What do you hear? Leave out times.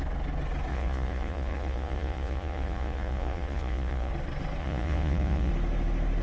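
Iseki GEAS 29 tractor's diesel engine idling steadily, heard from inside the cab.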